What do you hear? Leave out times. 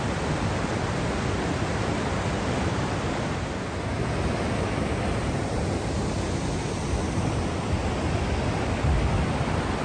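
Whitewater River rushing below Whitewater Falls: a steady, even hiss of fast-flowing water.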